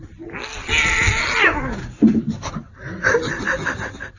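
A cat yowling: one long drawn-out caterwaul that falls in pitch at its end, followed by a sharp thump just after it.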